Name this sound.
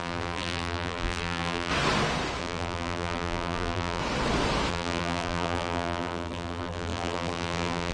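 waves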